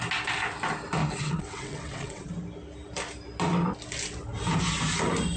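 Roasted dry fruits and nuts poured from a plastic bowl into a plastic zipper bag: scattered rattling and plastic crinkling, with a louder knock about three and a half seconds in as the bowl is set down on the counter.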